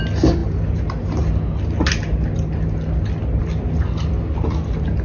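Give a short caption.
Gol gappa (pani puri) being eaten: crisp hollow puris cracked open and bitten, with scattered short crunches and chewing at irregular moments. A steady low hum runs underneath.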